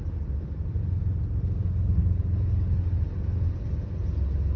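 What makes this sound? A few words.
bus engine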